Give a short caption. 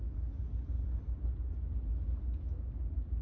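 A steady low rumble runs underneath a few light clicks and rustles from wires with metal ring terminals being handled.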